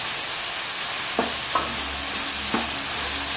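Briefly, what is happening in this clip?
Small onions, tomato and green chilli sautéing in hot oil in a stainless steel pan, sizzling steadily, while a steel spoon stirs them with scattered clicks and scrapes against the pan.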